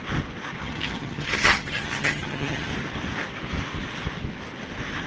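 Crushed ice going into a cooler box on top of packed fish, with a few brief sharp crunches about one and a half seconds in, over a steady rush of wind on the microphone.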